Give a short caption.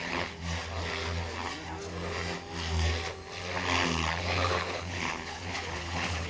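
OMP Hobby M4 electric RC helicopter flying hard 3D manoeuvres.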